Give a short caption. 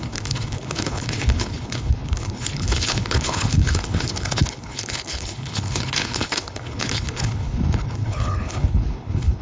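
Clear cellophane wrapping on a perfume box crinkling and tearing as it is picked open and peeled off by hand, a steady run of sharp crackles.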